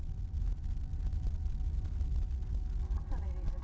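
Airbus A320 cabin noise during the landing rollout, spoilers deployed: a steady low rumble from the runway and engines, with a few faint steady tones above it. About three seconds in, a PA announcement voice starts over it.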